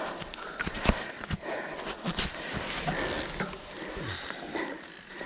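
A person breathing hard after riding, with rustling and a few sharp clicks as a cycling shoe is adjusted by hand.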